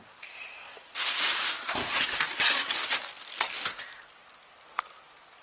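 Plastic packaging bags crinkling and rustling as they are handled inside a cardboard box, in irregular bursts for about three seconds, followed by a single sharp click near the end.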